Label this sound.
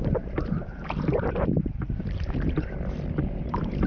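wind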